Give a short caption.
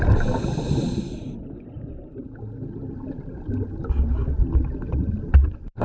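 A scuba diver breathing through the regulator underwater: a brief hiss of each inhalation.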